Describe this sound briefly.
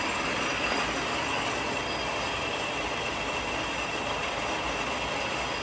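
1969 Davenport Model B 3/4-inch five-spindle automatic screw machine running: a steady mechanical din with several high, steady whining tones.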